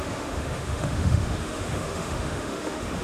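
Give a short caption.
Wind buffeting the camera microphone.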